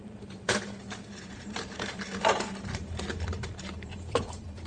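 Stunt scooter riding on wet tarmac: four sharp clacks, the loudest about two and a half seconds in, with a low rolling rumble from about three seconds in.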